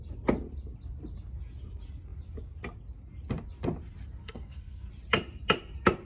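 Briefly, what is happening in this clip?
A mallet knocking a wooden chair's back rail down onto its leg tenons, seating the mortise-and-tenon joints.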